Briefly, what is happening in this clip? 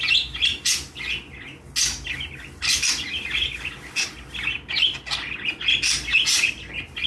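Pet budgerigars (parakeets) chirping.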